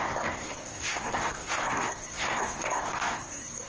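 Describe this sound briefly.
Paper rustling.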